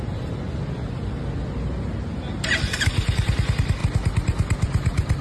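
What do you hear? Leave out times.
Royal Enfield Hunter 350's single-cylinder engine running through its exhaust, first idling with a steady thump.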